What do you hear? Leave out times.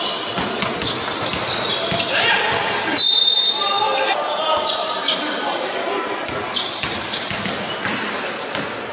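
Basketball being played on a hardwood gym floor: many short high squeaks and knocks from sneakers and the bouncing ball, with voices echoing in the large hall.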